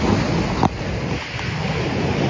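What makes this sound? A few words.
ocean waves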